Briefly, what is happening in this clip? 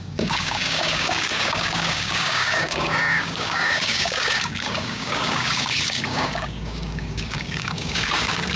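Hands crumbling soaked chunks of concrete in a tub of muddy water: gritty crumbling, with bits and handfuls of grit falling and splashing into the water, which sloshes as the hands work.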